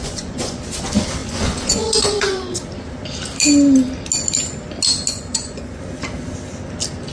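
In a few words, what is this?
spoon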